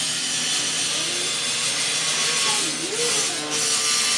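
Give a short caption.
Steady rubbing, scraping noise.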